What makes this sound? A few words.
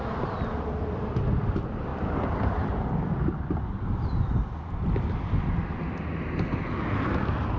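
road traffic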